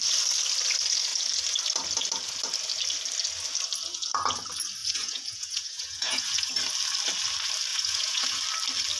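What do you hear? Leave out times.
Food frying in hot oil in a wok: a dense crackling sizzle with the ladle clinking and scraping against the pan.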